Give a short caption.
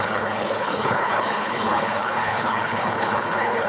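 Large twin-turbine military transport helicopter hovering low: loud, steady rotor and turbine noise with a constant low hum.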